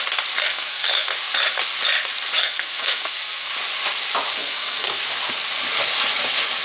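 Black pepper being ground from a hand pepper mill in about eight short grinding strokes, which stop about three seconds in. Under them and after, ground bison sausage and fresh herbs sizzle steadily in a stainless steel pan and are stirred with a wooden spoon.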